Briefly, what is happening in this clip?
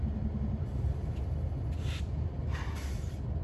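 Several diesel freight locomotives running as they move slowly past, a steady low engine rumble.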